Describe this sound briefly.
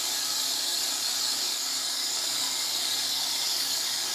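Steady high-pitched hiss of running machinery, with no change in level or pitch.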